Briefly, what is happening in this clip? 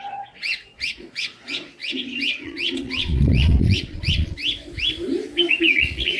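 Small birds chirping, many short quick notes in rapid series, with a few brief pauses. A few bursts of low rumble sit under them.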